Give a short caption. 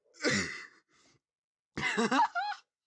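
A person laughing hard in three loud, breathy bursts, the last ending in a wavering, high-pitched squeal.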